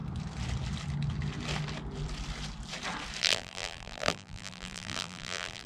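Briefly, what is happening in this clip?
Rustling and crinkling of parts being handled.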